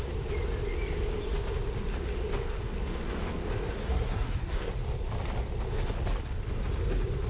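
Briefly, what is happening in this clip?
Steady low rumble of wind on the microphone mixed with bicycle tyres rolling over a wet tarmac path.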